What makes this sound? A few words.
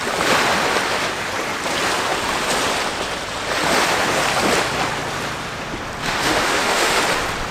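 waves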